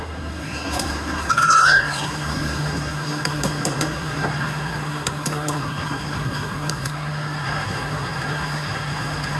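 Metal lathe running with a steady hum, with a short high squeak about one and a half seconds in and a few light metal clicks.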